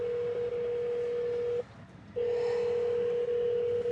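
Telephone ringback tone over a car's hands-free phone system: two long steady rings of about two seconds each, with a short break between, as an outgoing call rings without being answered.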